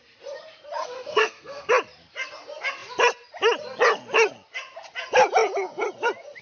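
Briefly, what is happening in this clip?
Kennel dogs barking repeatedly in short barks.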